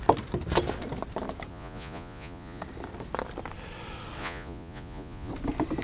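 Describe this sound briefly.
Irregular light clicks, knocks and jingling throughout, from Yorkshire terriers scampering about on a wooden deck, with their claws clicking on the boards and their collar tags jingling.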